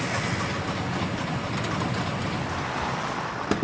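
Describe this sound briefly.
Old pickup truck's engine running as the truck pulls up and stops.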